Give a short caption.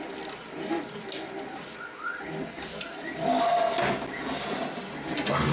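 Backing paper being peeled off a self-adhesive sheet, rustling and crackling with small clicks.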